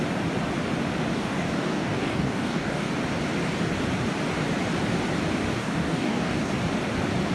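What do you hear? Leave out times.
Ocean surf breaking and washing up a flat sandy beach, a steady unbroken rush of water.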